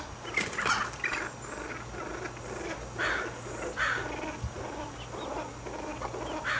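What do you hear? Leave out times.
Two male ring-necked pheasants fighting.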